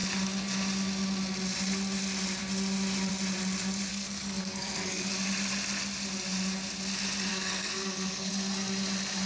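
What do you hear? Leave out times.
Heavy diesel machinery at a concrete pour, a truck-mounted concrete pump and a mixer truck, running steadily under load: one constant engine drone with a high hiss over it.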